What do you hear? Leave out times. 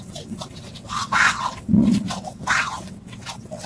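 Teeth being brushed with a toothbrush: faint, irregular scrubbing strokes.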